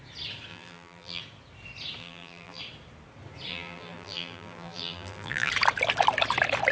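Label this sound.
water splashing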